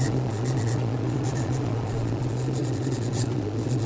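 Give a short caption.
Graphite pencil scratching on sketchbook paper in many quick, short, irregular strokes as lines of a sketch are drawn and gone over.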